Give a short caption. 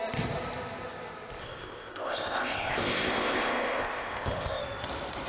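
Futsal ball being kicked and bouncing on a hard indoor court, with sneakers squeaking on the floor, all echoing in a large sports hall; players call out now and then.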